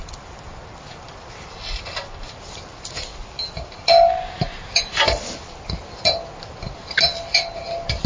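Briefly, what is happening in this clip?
Metal objects clinking and knocking irregularly, a few strikes ringing briefly.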